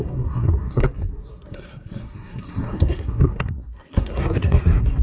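Wind rumbling unevenly on the microphone aboard a small fishing boat on choppy water, with a few scrapes and knocks from the boat.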